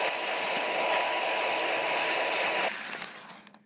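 Lionel O gauge Milwaukee Road model train running on its track, wheels and motor making a steady dense rattle with a high whine, heard from right on the train. About three seconds in the sound drops away and fades out as the train comes to a stop.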